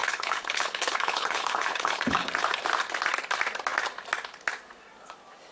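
Audience applauding: a crowd's clapping that starts just after the beginning and dies away about four and a half seconds in.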